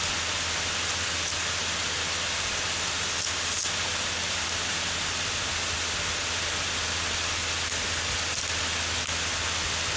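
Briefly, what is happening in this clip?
Steady airy hiss with a low hum from a desk fan running, with scattered sharp ticks and crackles as a kitten's paws press on and pull off a strip of brown packing tape.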